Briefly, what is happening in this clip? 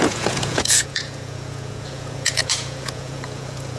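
An aluminium drink can opened by its pull tab.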